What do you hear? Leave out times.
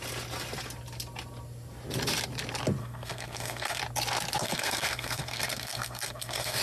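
Crinkling, rustling and tearing of a thin sheet of transfer foil being handled, with scattered light taps.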